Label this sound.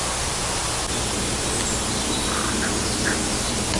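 crow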